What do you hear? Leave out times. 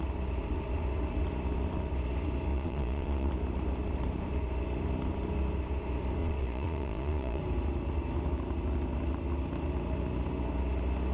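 Dune buggy engine running loud and steady as the buggy drives across the sand, with a deep low rumble underneath.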